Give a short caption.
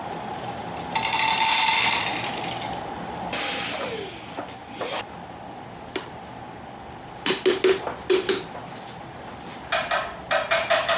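Espresso machine with a built-in coffee grinder grinding in two short bursts, among clicks and metal clatter as grinder parts and the portafilter are handled. The grinder is acting up.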